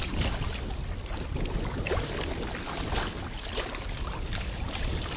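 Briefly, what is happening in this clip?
Water lapping against an inflatable boat.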